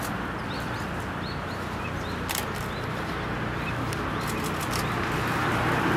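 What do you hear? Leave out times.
Outdoor background noise: a steady hiss over a low hum.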